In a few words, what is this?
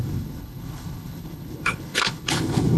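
beads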